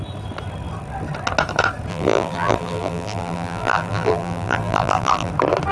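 Bites into a hard white 'crunchy stone' piece, close-miked: a run of about a dozen sharp, separate crunches and cracks, starting a little under one and a half seconds in.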